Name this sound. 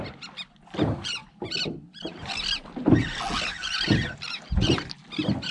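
water lapping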